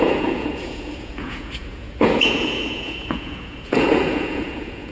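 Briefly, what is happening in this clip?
Tennis rackets hitting a ball back and forth in a rally.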